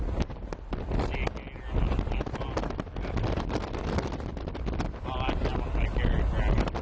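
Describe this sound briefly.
Wind buffeting the microphone from a moving car, with a heavy, uneven low rumble and faint voices now and then.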